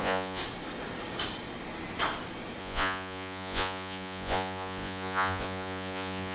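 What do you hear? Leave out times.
Utensils and containers clattering and knocking over a steady background noise.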